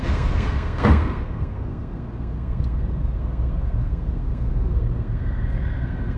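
City street ambience: a steady low traffic rumble, with a brief louder whoosh about half a second in and a faint high whine around five and a half seconds in.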